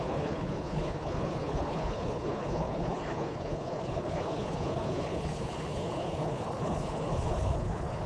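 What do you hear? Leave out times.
Boeing 737-800 jet engines running on final approach, a steady jet noise with a faint high whine.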